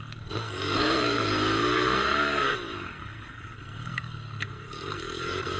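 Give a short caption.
Kawasaki KLX110's small single-cylinder four-stroke engine revving up and dropping back again and again as the pit bike is ridden around a dirt track, about five throttle rises in all.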